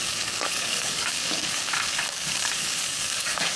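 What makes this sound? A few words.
frying food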